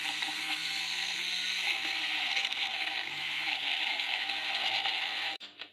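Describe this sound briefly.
Electric food chopper's motor and blades running, mincing raw chicken with bread and spices into a paste.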